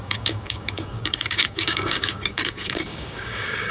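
Quick, irregular metallic clicks and small scrapes of a screwdriver tip working against a small steel collar from a lathe's feed reverse gear, loudest just before they stop.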